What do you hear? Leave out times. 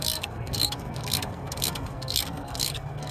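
Socket ratchet on a long extension with a 10 mm deep socket, worked in quick, even strokes.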